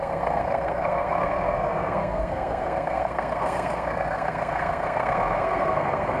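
GAZ-66 off-road truck's engine running steadily under load as the truck crawls forward through deep mud ruts.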